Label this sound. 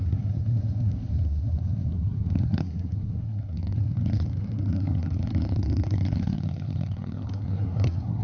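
motorcycle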